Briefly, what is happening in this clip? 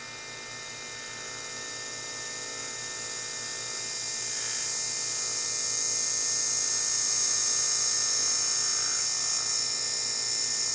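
Small permanent-magnet DC motor running at speed with a high-pitched whine.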